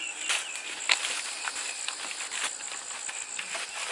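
Wooden poles and dry leaf litter being handled on the forest floor: scattered knocks and crackles about every half second as the poles are moved and a line loop is slipped over their ends. Insects drone steadily at a high pitch underneath.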